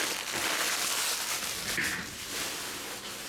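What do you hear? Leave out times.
Empty trading-card pack wrappers crumpled by hand.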